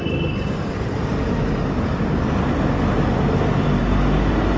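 A motorbike's engine running as it rides closer, growing steadily louder, with its low rumble strongest near the end.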